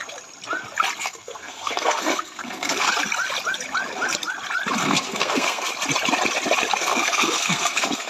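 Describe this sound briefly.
Water splashing and sloshing in surges as a plastic gold pan loaded with mud and sand is swirled and shaken in a shallow stream, washing the lighter material off.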